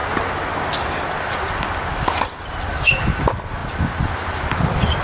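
Tennis balls struck by rackets and bouncing on a hard court during a rally: a few sharp pops, the loudest about three seconds in.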